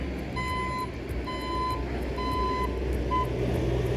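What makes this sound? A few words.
backup alarm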